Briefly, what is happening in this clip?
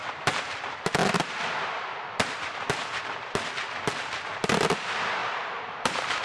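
Senatore Fireworks daytime display.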